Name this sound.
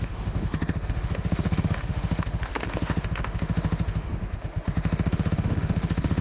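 motorcycle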